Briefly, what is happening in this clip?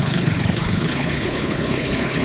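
Motorcycle engine running steadily while the bike is ridden, with a constant rush of wind and road noise over it.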